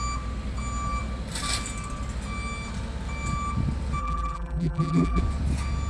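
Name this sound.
backup alarm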